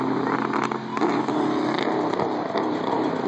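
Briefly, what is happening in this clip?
A car's engine accelerating hard along a race track.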